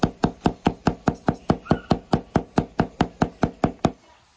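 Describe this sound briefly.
A kitchen knife mincing garlic on a wooden cutting board.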